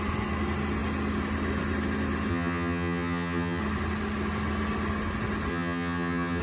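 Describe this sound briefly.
A Ford 7.3L Powerstroke V8 turbo diesel runs steadily at a raised idle, with the PTO engaged to drive the rollback bed's hydraulics.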